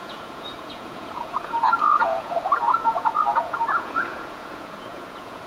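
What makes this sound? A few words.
bird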